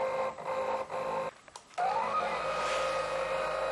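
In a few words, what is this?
stepper motor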